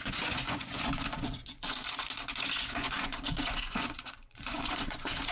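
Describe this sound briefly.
Plastic packaging and a small plastic action-figure accessory being handled: a dense, continuous run of crinkling and clicking, with two short pauses.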